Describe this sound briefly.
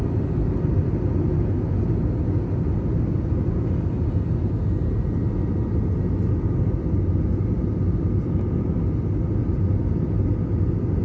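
Jet airliner cabin noise heard from a window seat over the wing: the steady low rumble of the turbofan engines and the airflow past the fuselage, with a faint steady whine above it.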